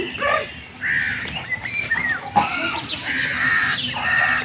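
A run of short animal calls, several over a few seconds.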